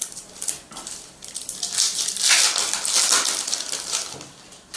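Foil trading-card pack wrapper crinkling as the pack is torn open and the cards are slid out, loudest for about two seconds in the middle, with a few light clicks of cards being handled.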